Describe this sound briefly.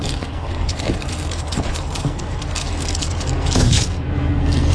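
Tow truck's engine running steadily under scattered metallic clinks and rattles.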